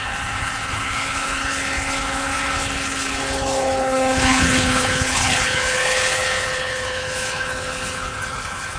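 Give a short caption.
Radio-controlled VersaWing model plane's motor and propeller whining overhead, a stack of steady tones that shift with the throttle.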